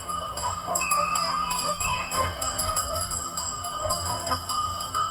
Montargil, Ponte de Sor Municipality, Portugal - goat bells
Goats on a field, bells ringing, Foros dos Mocho, Montargil, stereo, church-audio binaurals clipped on fence, zoom h4n
14 February 2012, 08:39